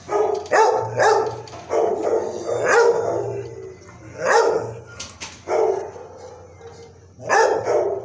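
Dog barking in repeated bouts, about six loud volleys, with a longer drawn-out cry near the end.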